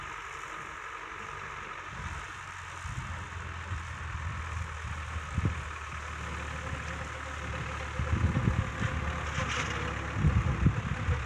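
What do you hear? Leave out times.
John Deere 2120 tractor's diesel engine running steadily while it pulls a PZ 165 rotary mower through grass, growing a little louder as it comes closer.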